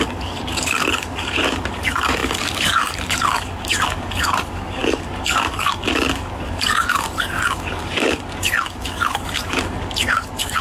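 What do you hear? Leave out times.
Clear hard ice being bitten and chewed.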